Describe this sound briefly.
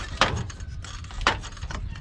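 Metal tool clinks and clanks, about five separate sharp hits, as a socket wrench is fitted to a Mazda Miata's loose crank pulley bolt to tighten it.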